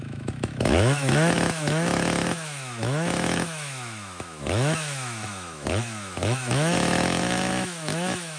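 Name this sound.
chainsaw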